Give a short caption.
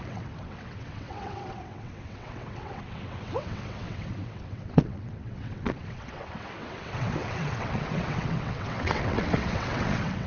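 Small waves washing onto the beach.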